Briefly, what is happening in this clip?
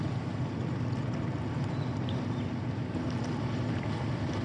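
Large passenger ship Umsini's engines giving a steady low rumble as it manoeuvres out of harbour.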